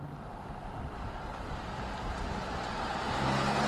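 Low, steady road noise, then a car approaching: a Mercedes-AMG C43's turbocharged four-cylinder engine and tyres grow louder near the end.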